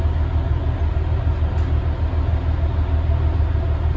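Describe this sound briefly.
Tosa Kuroshio Railway diesel railcar running, heard from on board: a steady low engine rumble with rising rolling noise.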